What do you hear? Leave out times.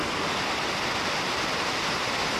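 The Marsyangdi river's white-water rapids, a steady loud rush of water.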